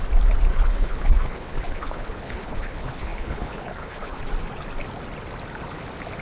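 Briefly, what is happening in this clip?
Small creek running steadily, an even rush of flowing water.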